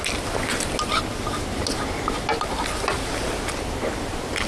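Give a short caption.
A person chewing food close to the microphone, with scattered sharp little clicks and crackles of biting and chewing.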